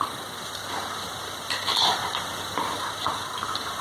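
Two dogs play-fighting: a handful of short, quiet snaps and clicks of their jaws, the loudest about two seconds in.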